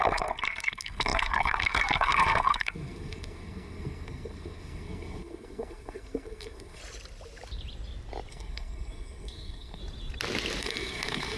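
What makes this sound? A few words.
water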